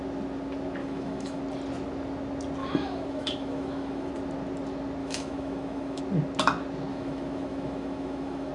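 Crab-leg and shrimp shells being picked apart by hand while eating: scattered small clicks and cracks, the loudest about six and a half seconds in, over a steady low hum.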